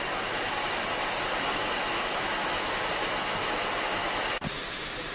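Steady hiss of steam from a metre-gauge Nilgiri Mountain Railway steam locomotive standing at the platform. Near the end the sound breaks off suddenly and a quieter hiss follows.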